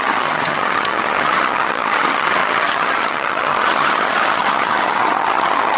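Road traffic on a city street: cars and a van driving past, a steady tyre-and-engine rush that swells and eases, with a few light clicks.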